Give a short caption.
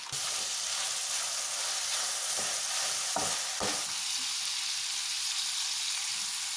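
Metal spatula scraping and tapping in a wok.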